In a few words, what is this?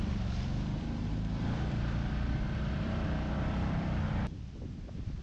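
UTV engine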